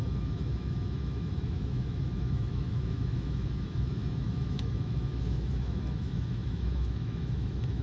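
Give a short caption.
Cabin noise of an Embraer 190 on final approach with flaps down: a steady deep rumble of airflow and the wing-mounted GE CF34 turbofans.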